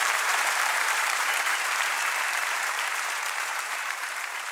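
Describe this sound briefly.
Audience applauding after a live piano, violin and band performance, slowly dying down.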